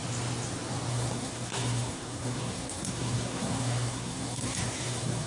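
Computer mouse clicking a few times, the loudest click about one and a half seconds in, over a faint steady low hum.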